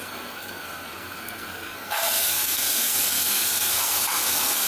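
Shredded cabbage dropped into hot oil in a pot, setting off a sudden loud sizzle about two seconds in that carries on steadily as the vegetables start to fry over high heat. Before that only the faint hiss of the heated oil.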